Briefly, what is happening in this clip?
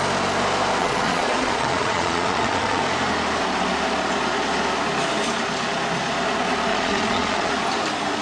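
A steady loud hiss.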